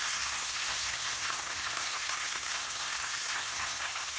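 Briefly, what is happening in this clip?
Marinated chicken pieces frying in hot oil in a frying pan: a steady, dense crackling sizzle as the pieces are turned over with tongs.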